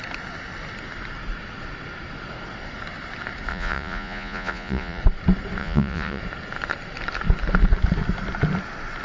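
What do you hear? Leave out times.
Fast-flowing mountain stream in spate, a steady rush of white water, with rain spattering and scattered clicks.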